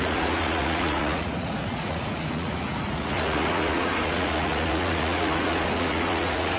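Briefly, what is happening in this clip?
Helicopter rotor and turbine engine running, heard from inside the open-door cabin: a loud steady drone with a rushing hiss.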